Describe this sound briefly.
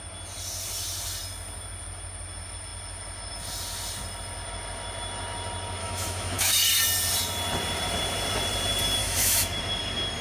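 Passenger train of ICF coaches running past close by: a steady low rumble with repeated knocks of wheels over rail joints and points.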